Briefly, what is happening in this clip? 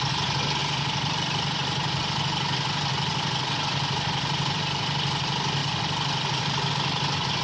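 Toyota Kijang Super's four-cylinder engine idling steadily and fairly smoothly while still warming up, its idle tuned by setting the carburettor's idle mixture screw and the ignition breaker points.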